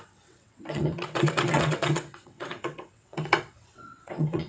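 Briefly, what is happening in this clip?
Sewing machine stitching in short stop-start runs.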